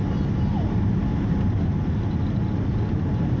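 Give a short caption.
Steady low roar of a Boeing 787-9's engines and airflow heard inside the passenger cabin during the approach descent, with a faint steady high tone running through it.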